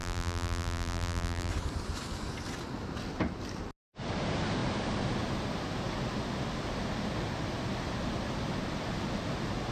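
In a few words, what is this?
waterfall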